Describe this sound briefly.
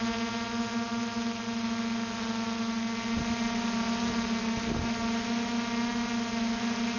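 Steady motor-and-propeller hum from the aircraft carrying the camera, one even pitch with a stack of overtones.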